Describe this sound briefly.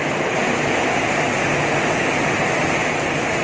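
Heavy tropical downpour pounding a flooded street.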